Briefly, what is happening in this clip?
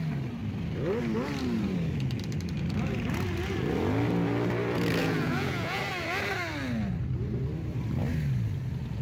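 A stream of motorcycles (adventure tourers, cruisers and sport bikes) riding past one after another, their engines running steadily.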